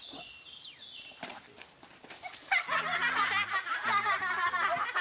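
Group of young children suddenly laughing and shrieking together, starting about two and a half seconds in. Before that, faint bird chirps.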